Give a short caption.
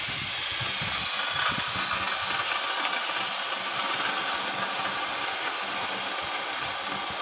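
CNC oxy-fuel cutting torch hissing steadily as its gas jet cuts through thick steel plate.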